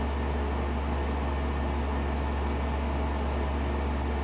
Montreal: Landsdowne Ave (Westmount) - Landsdowne Ave (Westmount)
equipment used: Marantz
Landsdowne street apartment building large central air conditioner unit